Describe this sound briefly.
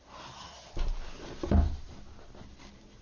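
Gloved hands rubbing, turning and opening a cardboard smartphone box, with scraping as the lid slides off its base.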